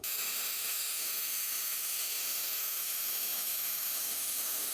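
Handheld plasma cutter torch cutting through a metal sheet: a loud, steady hiss of the arc and its air jet, starting abruptly a moment in.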